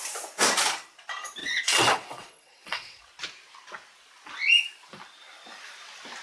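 Indoor handling noise: a string of knocks and thumps, with a short squeak about one and a half seconds in and a short rising squeak about four and a half seconds in.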